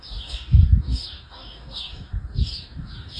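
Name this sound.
chirping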